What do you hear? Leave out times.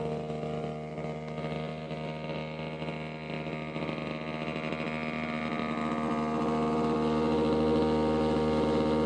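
OS .65 AX two-stroke glow engine of an RC Bf 109 scale model idling steadily on the ground, rising a little in speed now and then.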